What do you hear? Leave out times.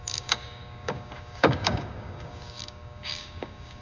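A steady low hum with a series of sharp knocks and clunks over it.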